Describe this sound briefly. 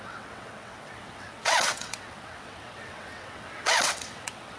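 JG MK36 (G36-style) battery-powered airsoft rifle fired single shots on semi-auto into a chronograph.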